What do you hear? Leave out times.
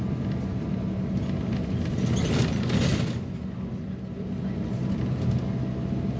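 Optare Tempo single-decker bus under way, its engine running with a steady drone and a faint whine.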